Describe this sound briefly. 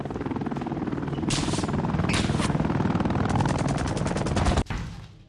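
Recorded machine-gun fire.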